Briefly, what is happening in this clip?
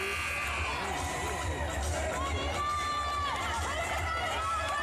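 Basketball being dribbled on a gym's hardwood floor during a game, with shouting voices from players and spectators echoing in the gym.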